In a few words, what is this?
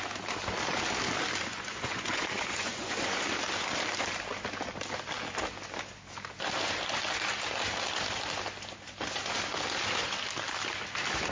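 paper bag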